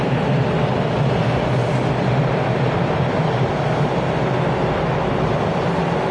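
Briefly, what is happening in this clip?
TTC subway train running past along a station platform.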